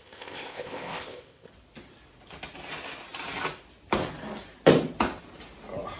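Packing tape being cut and peeled off a cardboard box, with scraping and rustling of cardboard and two louder sharp rips about four seconds in.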